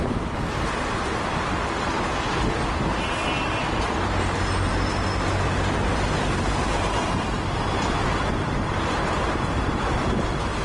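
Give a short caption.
A train of 25G passenger coaches rolls slowly past, with a steady rumble of wheels on rail.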